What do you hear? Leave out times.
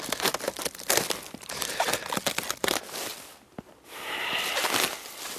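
A plastic sack of wood pellets being handled and opened: irregular crinkling and crackling of the plastic film.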